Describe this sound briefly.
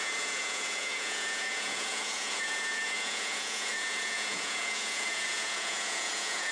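Servo-motor-driven three-fold garbage bag making machine running: a steady mechanical whir and hiss over a constant hum.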